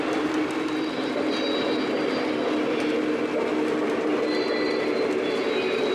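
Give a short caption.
O scale model trains running on three-rail track: a steady rumble of motors and wheels rolling over the track, with a few faint high wheel squeals that come and go.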